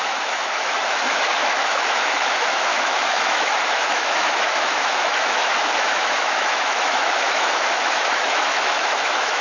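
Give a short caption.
Running water rushing steadily, as from a stream or the spring's inflow.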